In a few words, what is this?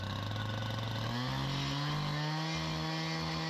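cut-off saw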